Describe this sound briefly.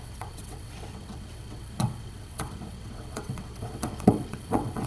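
A hook pick working the pin stacks of a euro-profile cylinder lock held under light tension by a tension wrench.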